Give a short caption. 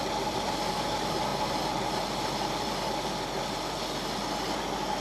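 Silage baler-wrapper running steadily as a round bale turns on its rollers and is wrapped in stretch film.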